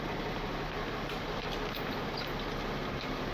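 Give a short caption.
Tow truck engine running steadily during a lift.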